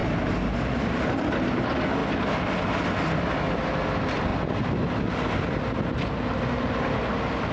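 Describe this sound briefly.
Diesel engines of a Sumitomo SH210 crawler excavator and a ten-wheel dump truck running hard together, their pitch swelling and easing, with scattered knocks and clanks.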